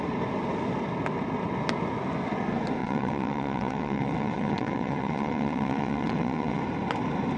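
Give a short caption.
Small camping stove burning under a cooking pot: the steady, even rush of the burner flame, with a few faint clicks scattered through it.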